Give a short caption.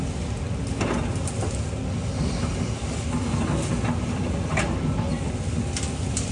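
Excavator's diesel engine running steadily.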